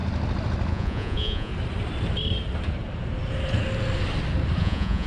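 Road traffic noise: motor vehicles running along the road with a steady low engine hum. Two short high beeps sound about a second apart in the first half.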